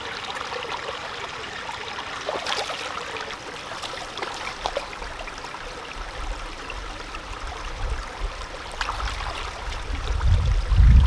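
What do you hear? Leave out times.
Shallow stream trickling over rocks, with short splashes and clicks of hands rinsing something in the water.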